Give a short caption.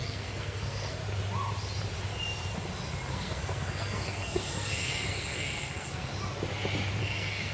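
Assorted birds chirping and calling in short, scattered notes over a low steady hum.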